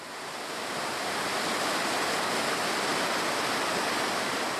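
Rushing water of the Hozu River rapids, a steady, even rush that fades in over the first second.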